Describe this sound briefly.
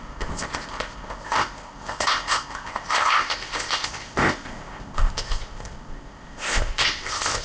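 Hockey card boxes and packaging handled by hand: scattered clicks and knocks.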